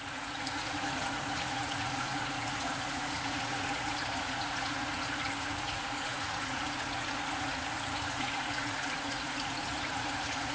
WATRDrip-close-int indoor-pool ASD lib-zoom-H4N-stephan
Sound of an indoor overflowing pool.
indoor, pool, drip